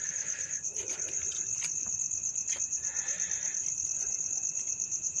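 A cricket trilling steadily in a high, rapidly pulsing note. Beneath it, a knife scrapes scales off a fish in a few short strokes, with a few light clicks.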